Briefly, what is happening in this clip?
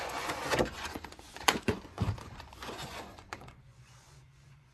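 Action-figure box being opened by hand and its packaging handled.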